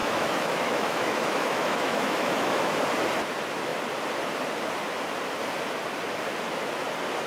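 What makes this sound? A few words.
flowing water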